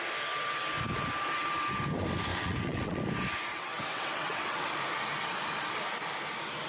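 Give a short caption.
Vacuum cleaner running steadily with a high, even motor whine, with a few short low thuds as it is moved about.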